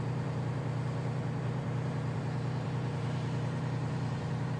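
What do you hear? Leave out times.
Engine running steadily at a constant speed: a low, even drone that holds the same pitch and loudness throughout.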